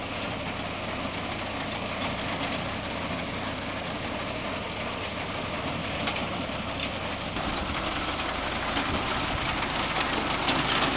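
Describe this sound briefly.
Tractor engine running with a PTO-driven reaper binder working.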